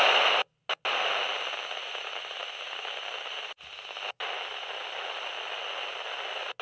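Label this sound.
static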